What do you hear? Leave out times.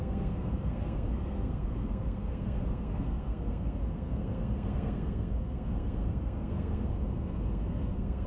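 Steady road and engine noise from inside a vehicle cab at highway speed: a low rumble with a faint steady hum over it.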